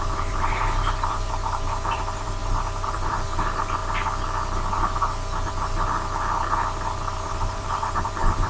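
Low steady electrical hum with a faint flickering crackle: the background noise of the recording microphone, with no other sound.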